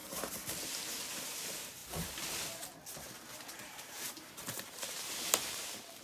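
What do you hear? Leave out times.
Large cardboard shipping box being handled and its flap opened: cardboard rustling and scraping, with a few dull knocks and a sharp click late on.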